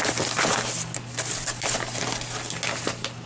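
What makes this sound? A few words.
plastic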